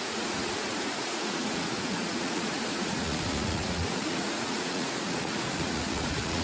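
Tall waterfall's steady rush of falling water, with low rumbles swelling in and out from about three seconds in.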